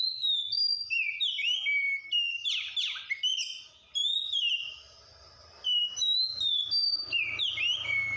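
Oriental magpie-robin singing: rapid varied phrases of clear whistled notes that slide up and down, mixed with harsh rasping notes. It sings in two bursts, breaking off for about a second halfway through.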